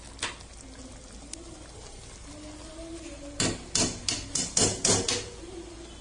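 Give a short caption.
Metal spoon knocking and scraping against a metal cooking pot as half-boiled basmati rice is spread over the biryani masala. A few scattered clicks come first.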